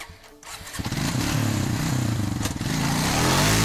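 ATV engine revving as the quad pulls away, starting loud about a second in, its pitch dipping and then climbing.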